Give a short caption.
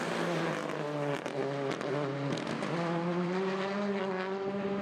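Rally car engines revving hard as cars take a bend one after another, the pitch rising and dropping repeatedly with throttle and gear changes.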